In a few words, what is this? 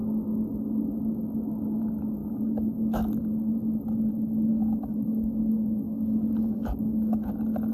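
hum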